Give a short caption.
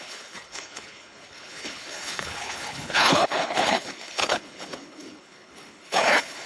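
Dry leaf litter rustling and crunching in several short bursts.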